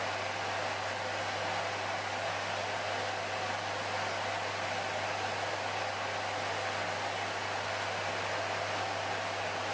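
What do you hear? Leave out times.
Henry vacuum cleaner motor running steadily, a continuous airy whine with a low hum underneath.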